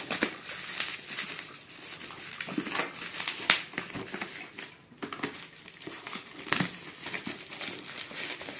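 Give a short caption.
Bubble wrap and plastic packing tape crinkling and crackling in an irregular string of rustles and clicks as scissors cut through the wrapping and hands pull it off a boxed bottle.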